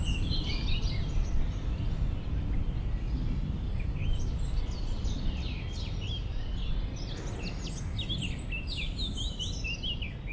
Ponte di Legno sul Livergon, Località Santa Giustina, Schio VI, Italia - a bridge between the woods and the traffic
a bridge between the woods and the traffic: the recording of a short spring morning walk.